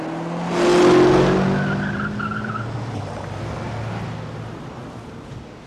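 Car engine revving hard with a tyre squeal about half a second in, then settling and fading away.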